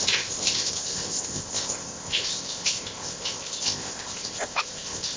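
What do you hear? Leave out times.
Handheld shower, fed through an ultrafine-nanobubble adapter, spraying water onto hands rubbing under it, with a steady hiss and small splashes.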